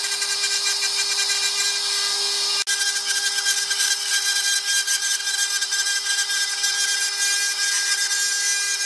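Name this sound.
CNC router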